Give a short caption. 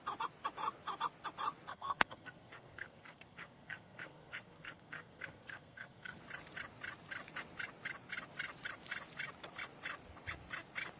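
Chukar partridge calling.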